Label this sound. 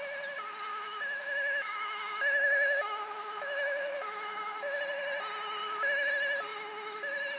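ambulance siren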